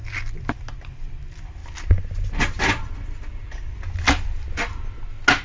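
Gloved hands handling seasoned godeulbaegi kimchi and packing it into a plastic container: scattered rustles and short sharp knocks, the loudest near the end.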